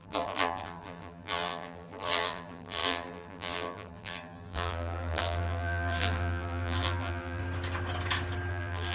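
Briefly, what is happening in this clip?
Hand ratchet clicking in short bursts as the bolts of an aluminium catalytic-converter shield are tightened under a 2023 Toyota Tundra.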